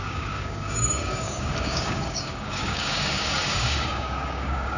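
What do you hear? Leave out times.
Melbourne trams moving through a stop: a steady low rumble of wheels on rails and running gear with a faint whine.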